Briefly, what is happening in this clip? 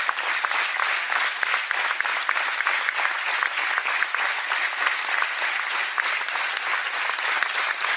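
A crowd applauding, many hands clapping in a dense, steady patter, with whistling from the audience mixed in.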